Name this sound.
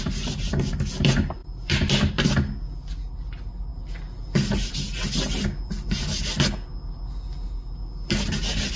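charcoal on paper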